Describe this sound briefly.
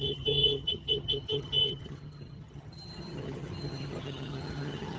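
A high-pitched vehicle horn beeped in rapid runs of short toots, several long stretches of it, over the steady running of an auto rickshaw's engine in street traffic.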